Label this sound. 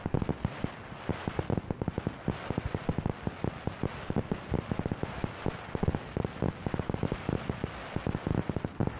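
fireworks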